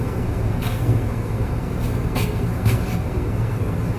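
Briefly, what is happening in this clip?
Light taps and rubs from a kitten's paws against a long latex modelling balloon on carpet.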